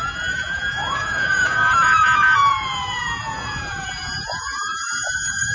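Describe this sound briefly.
Several emergency-vehicle sirens wailing at once, their overlapping tones slowly rising and falling.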